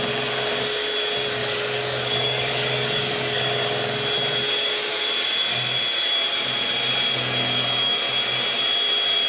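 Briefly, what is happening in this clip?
Electric hand mixer running steadily, its beaters whirring through a sugar, oil and egg mixture being creamed for cake batter. A constant high whine sits over a low motor hum that dips briefly a few times as the beaters move through the bowl.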